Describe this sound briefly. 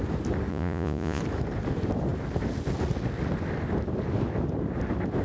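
Strong wind buffeting the microphone as a dense low rumble.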